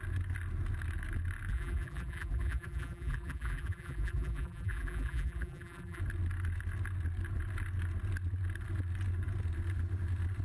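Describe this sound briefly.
Steady, loud, deep rumble of wind and road vibration picked up through a seat-post-mounted GoPro's waterproof housing as a bicycle rides over a wet paved bike path, with a constant patter of small knocks and rattles.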